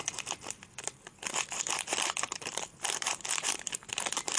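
Plastic supplement sachet crinkling with rapid, irregular crackles as it is handled and torn open by hand.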